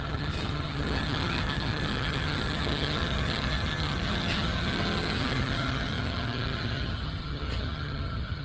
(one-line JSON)
{"title": "Jhongshan Rd., Rueisuei Township - Street corner", "date": "2014-10-08 16:05:00", "description": "Traffic Sound, Children", "latitude": "23.50", "longitude": "121.38", "altitude": "103", "timezone": "Asia/Taipei"}